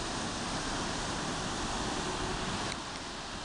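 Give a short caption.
Ocean surf breaking on the beach, a steady rushing noise, with wind buffeting the microphone.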